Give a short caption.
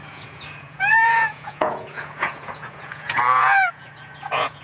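Backyard poultry calling over and over: chickens clucking, a rooster crowing a few times, and geese honking.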